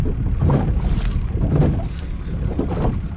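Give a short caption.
Small waves slapping against the hull of a small fishing skiff in irregular knocks, over a steady rumble of wind on the microphone.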